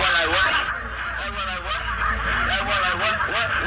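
A man's voice in short phrases that rise and fall in pitch, over a backing track.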